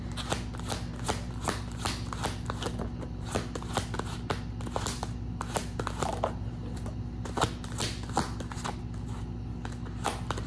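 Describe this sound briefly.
Tarot cards shuffled by hand.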